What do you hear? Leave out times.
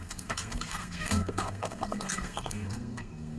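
Steel tire lever clinking and scraping against a scooter's steel wheel rim as the old tire is pried off: a string of sharp metallic clinks and knocks, some ringing briefly.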